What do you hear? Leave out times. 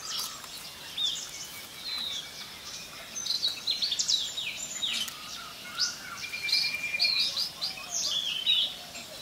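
Several small songbirds singing and calling in a forest: many short high chirps and whistled notes overlapping.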